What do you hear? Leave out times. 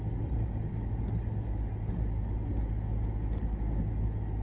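Steady low rumble of a moving car heard from inside the cabin, engine and tyre noise together.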